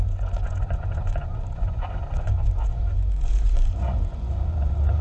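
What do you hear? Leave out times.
Side-by-side UTV engine running at low speed over a rocky dirt trail, a steady low drone with knocks and rattles from the rough ground.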